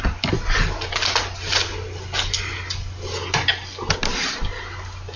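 Handling noise as a camera is picked up and turned: scattered clicks, knocks and rustles over a steady low hum.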